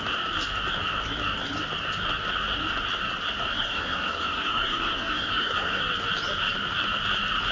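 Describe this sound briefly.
Dense, steady chorus of frogs calling after rain.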